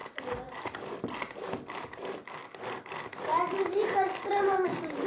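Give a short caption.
Plastic pull-cord food chopper being worked by hand: repeated pulls of the cord spin the blades in the bowl with a fast rattling clatter as they chop the food inside.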